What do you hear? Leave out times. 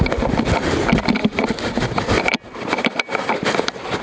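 A camera hanging loose from its broken mount on a mountain bike, rattling and knocking without pause as the bike rides over rough trail.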